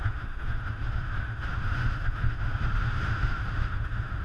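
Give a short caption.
Wind buffeting the microphone of an action camera on a moving road bike: a heavy, uneven low rumble, with a steady higher whir from the riding underneath.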